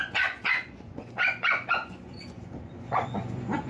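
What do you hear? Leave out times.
Small dogs barking at play.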